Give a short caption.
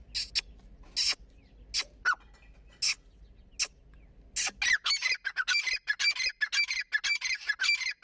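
Grey francolins calling.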